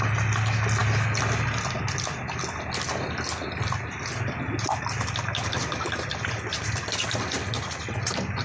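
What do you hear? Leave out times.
Piglets eating at a trough: rapid wet slurping and chomping clicks, over a low steady hum.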